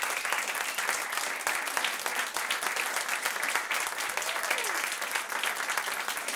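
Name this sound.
audience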